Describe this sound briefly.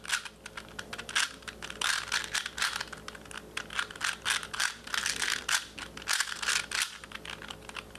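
Plastic 2x2x2 Rubik's cube being turned fast by hand while it is solved.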